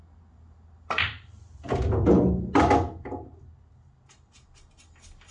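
A pool shot: the cue tip strikes the cue ball about a second in, then billiard balls knock and rumble for a second or so, with another sharp ball-on-ball clack near the three-second mark. Later comes a run of light ticks, about four or five a second.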